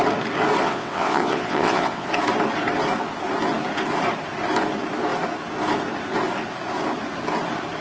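Balls rolling back and forth on curved demonstration tracks. The rolling sound swells and fades over and over, roughly twice a second, with faint clicks.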